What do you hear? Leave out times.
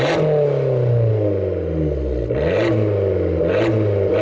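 Abarth 500's turbocharged 1.4-litre four-cylinder revved again and again through a straight-piped, back-box-delete exhaust. Each rev climbs and falls away.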